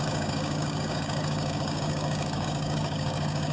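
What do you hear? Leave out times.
International Cub 154 Lo-Boy tractor's four-cylinder flathead engine running steadily, freshly rebuilt with new piston rings.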